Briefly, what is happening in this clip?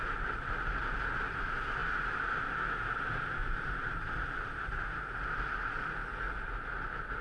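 Steady rush of wind and tyre noise on a moving bicycle, with wind buffeting the camera microphone.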